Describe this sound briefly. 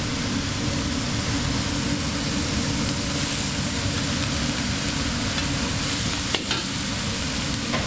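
Egg fried rice sizzling in a hot wok as it is stir-fried, with a metal ladle or spatula scraping and clanking against the pan.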